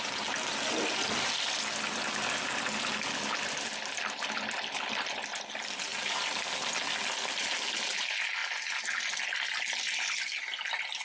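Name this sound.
frying fish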